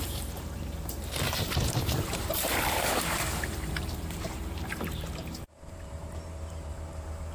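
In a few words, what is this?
cast net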